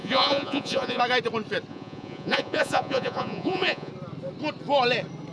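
A man speaking in Haitian Creole in short phrases, over a steady low hum.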